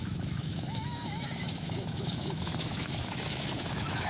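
Horse-drawn racing carts galloping closer, with hooves and cart wheels growing louder near the end as the teams pass close. Underneath runs a steady rumble of motorcycle engines, and voices are shouting.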